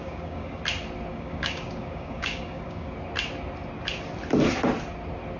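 Five short, light clicks about a second apart from a mini hot glue gun being worked while glue goes onto a seashell, then two louder knocks close together about four seconds in.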